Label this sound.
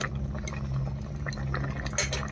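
frying food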